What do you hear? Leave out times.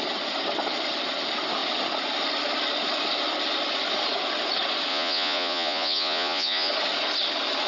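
Steady engine and road noise of a vehicle driving slowly along a street.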